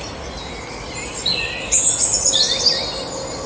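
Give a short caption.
Songbirds chirping and trilling, faint.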